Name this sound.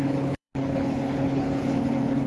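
machine hum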